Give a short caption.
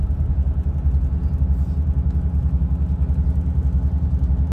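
Steady low drone inside the cab of a car-transporter truck cruising on a motorway: its diesel engine and tyre noise.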